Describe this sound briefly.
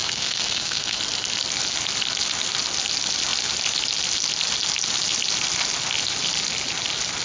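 Pig intestines sizzling on a hot flat stone over a wood fire: a steady frying hiss with fine crackling pops.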